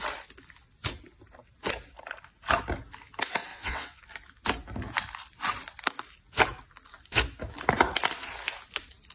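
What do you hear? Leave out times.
Hands squishing, poking and stretching a large glossy slime: rapid sticky clicks and pops under the fingers, with longer squelching stretches now and then.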